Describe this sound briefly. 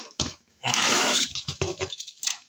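Clicking, rustling and scraping handling noises as a toy scorpion and a plastic stick are grabbed and moved about close to the phone.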